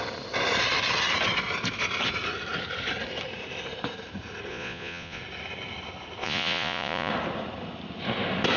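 Aerial firework shells: a crackling hiss from about half a second in, then two sharp bangs about two seconds apart in the second half, each followed by a long rumbling echo.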